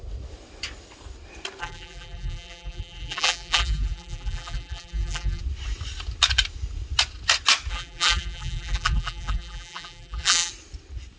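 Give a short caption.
FN 15 Guardian semi-automatic rifle in 5.56 NATO firing fast strings of shots, each crack trailing off in an echo. A few light clicks come first.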